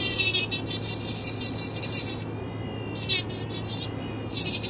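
Serio electric nail drill grinding the side edge of a toenail with a diamond bit: a high-pitched buzzing whine in three strokes, a long one at the start, a short one about three seconds in and another near the end, with the motor's low hum between.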